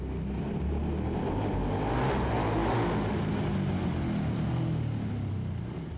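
Formula SAE race car's KTM motorcycle engine revving hard as the car accelerates. It is loudest about two to three seconds in, then the pitch drops and the sound eases slightly toward the end.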